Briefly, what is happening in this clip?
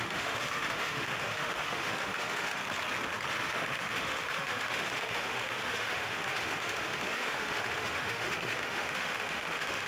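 Heavy hail mixed with rain pelting concrete and pooled water: a dense, steady hiss of countless small impacts.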